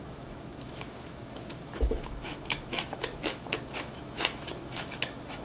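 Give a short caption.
Close-miked mouth sounds of chewing and biting soft food, here North Korean tofu rice (fried tofu pockets stuffed with rice and chili sauce): a steady run of short wet clicks and smacks.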